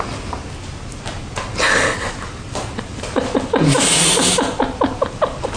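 Small dog snorting and snuffling as it bites and tugs at the boots on its paws: a short puff about two seconds in, then a quick run of short snorts near the end.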